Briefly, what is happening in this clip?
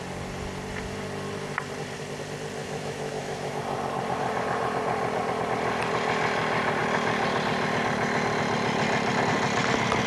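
Motorcycle engine running as it rides along a dirt track, its pitch rising and falling with throttle and gear changes.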